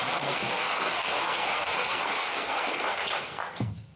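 Audience applauding: dense clapping that thins out and stops shortly before the end.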